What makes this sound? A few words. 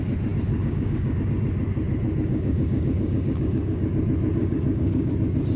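engine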